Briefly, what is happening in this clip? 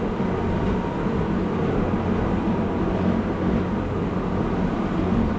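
Gornergrat Railway electric cogwheel train running steadily.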